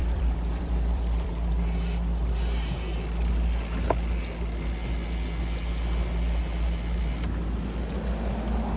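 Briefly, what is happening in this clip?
Boat's outboard motor running steadily at trolling speed, a low rumble with wind and water noise.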